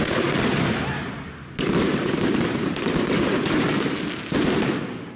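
A Category T1 single-row firework battery firing shot after shot. There are about six sharp bangs, roughly one a second, each trailing off before the next.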